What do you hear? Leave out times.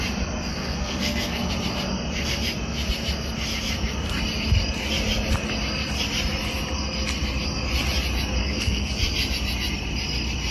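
Crickets and other night insects chirring steadily, in a high, evenly pulsing chorus.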